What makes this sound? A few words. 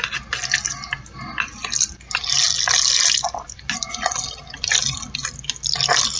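noodles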